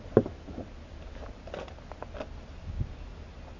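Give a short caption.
Cardboard shipping box being handled and opened: scattered knocks and rustles of cardboard.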